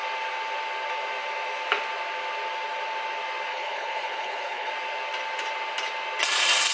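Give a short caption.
Stick (MMA) arc welding.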